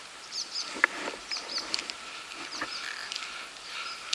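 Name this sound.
footsteps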